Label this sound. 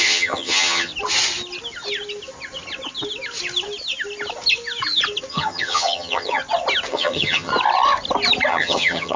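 winnowing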